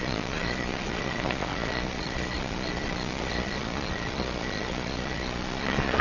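Crickets chirping in an even, steady rhythm over the hiss and low hum of an old film soundtrack.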